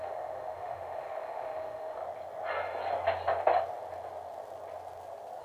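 Steady low electrical hum inside the centrifuge gondola, with a few brief faint sounds about two and a half seconds in.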